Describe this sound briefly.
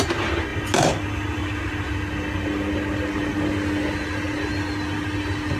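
Steady low hum of a kitchen appliance.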